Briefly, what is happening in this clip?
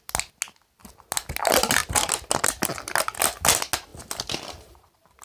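Wrapper layer of an L.O.L. Surprise ball being peeled and crumpled by hand: dense crinkling and tearing in two spells.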